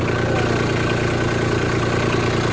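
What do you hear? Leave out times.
John Deere 2305 compact tractor's diesel engine running steadily at an even, unchanging speed.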